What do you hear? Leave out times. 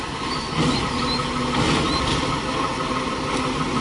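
Garbage truck engine running steadily.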